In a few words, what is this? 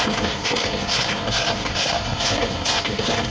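hand smoothing wood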